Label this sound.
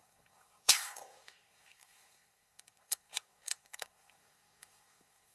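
rifle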